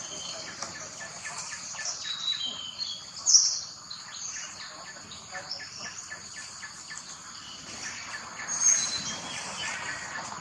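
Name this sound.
insects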